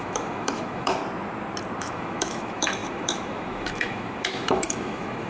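Metal spoon clinking and scraping against a bowl while stirring mashed eggplant salad: a dozen or so sharp, irregular clicks.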